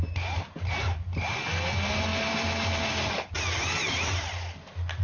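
Power drill boring a hole through a blue PVC pipe fitting in trigger pulls. There is a short burst, then a run of about two seconds that stops partway through. The drill starts up again near the end.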